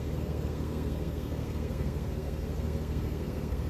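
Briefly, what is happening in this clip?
Old Mercedes-Benz truck's diesel engine running steadily, heard from inside the cab, with the gearbox in low range.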